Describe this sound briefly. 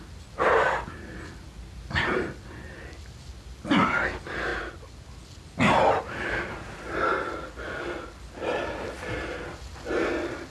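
A man breathing hard while doing close-grip push-ups, a run of heavy breaths.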